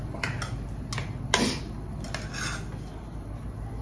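A handful of short clinks and scrapes of utensils against dishes while eating a meal, the loudest about one and a half seconds in.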